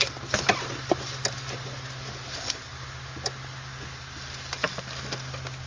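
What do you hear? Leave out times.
Irregular small clicks and taps of pliers working at the plastic retaining clip on a Miata's hood release cable, trying to free it from its mount, over a steady low hum.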